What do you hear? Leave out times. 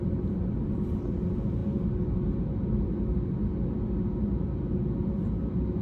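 Cabin sound of an Airbus A321-200 airliner: a steady engine hum and rumble while it taxis.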